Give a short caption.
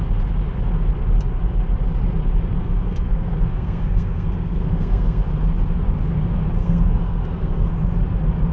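Steady tyre and road rumble with wind noise inside the cabin of a Mercedes EQE SUV, a battery-electric car, cruising with no engine sound. There is a faint steady high hum underneath.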